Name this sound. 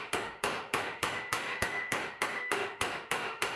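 hammer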